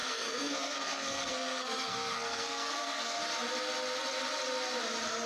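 Electric angle grinder running steadily while cutting, a continuous whine over a dense grinding noise.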